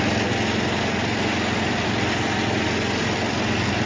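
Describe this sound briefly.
John Deere tractor's small engine running steadily as the tractor is driven over sand and mud.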